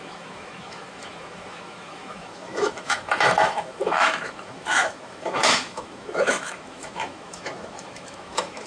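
Irregular small clicks and taps of a plastic window trim being handled and pressed onto a scale-model car body, starting about three seconds in, with the sharpest knocks a little after three and near six seconds.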